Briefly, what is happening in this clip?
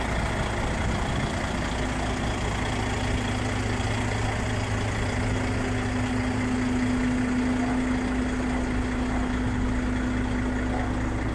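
Volvo FH16 660 truck's 16-litre straight-six diesel idling steadily.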